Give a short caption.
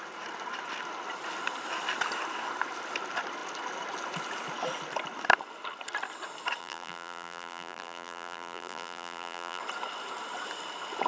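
Scuba diver breathing through a regulator underwater.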